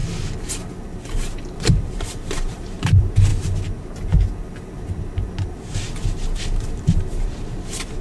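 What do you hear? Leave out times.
A stack of basketball trading cards handled by hand, cards slid off and flicked through one at a time: quiet, irregular rustling with light taps and a few soft thumps.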